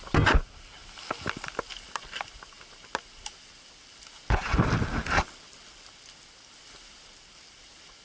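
Branches and brush scraping and rustling against the person and close to the microphone while pushing through dense undergrowth, in two louder rushes about half a second in and about four and a half seconds in, with scattered sharp twig cracks and clicks between them.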